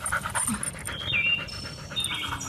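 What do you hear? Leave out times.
Yellow Labrador retriever panting rapidly in quick breaths.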